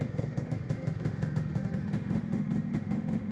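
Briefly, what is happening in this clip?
Yamaha F1ZR two-stroke motorcycle idling through an aftermarket split ('belahan') exhaust with a crisp, rapid rattle.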